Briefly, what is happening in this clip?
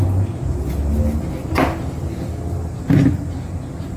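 Chayote (cho-cho) being cut and cored by hand with a small knife, with about six sharp clicks and knocks spread through as the knife works and pieces land in a metal bowl.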